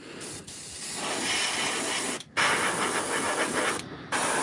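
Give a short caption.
Airbrush spraying red lacquer paint in hissing stretches, broken by short pauses where the trigger is let off.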